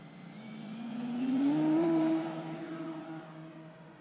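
Electric motor and 13x8 propeller of an RC Tiger Moth biplane rising in pitch as the throttle opens for the takeoff. The plane is loudest about two seconds in as it passes, then holds a steady pitch and fades as it climbs away.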